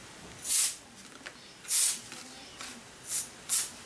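Electric air duster giving five short puffs of air, each a brief hiss, blowing wet watercolor paint across the paper to push it into twiggy shapes.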